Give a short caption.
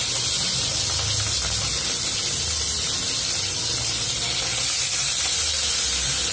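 Fish sizzling as it fries in hot oil in a wok.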